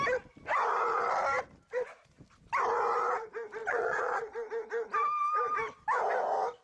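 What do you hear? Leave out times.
Hunting hounds, a Slovenský kopov among them, baying over and over in drawn-out, pitched calls, sometimes overlapping, with short breaks between runs: hounds giving tongue as they work through scrub in training.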